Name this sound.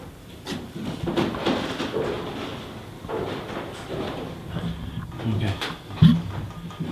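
footsteps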